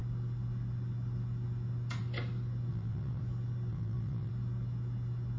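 Steady low electrical hum from the powered-up pinball machine, with two short clicks about a third of a second apart near the middle.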